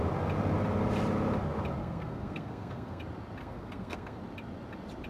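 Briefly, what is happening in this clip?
Steady low truck engine hum with a fast, regular ticking like a turn-signal or hazard-flasher relay.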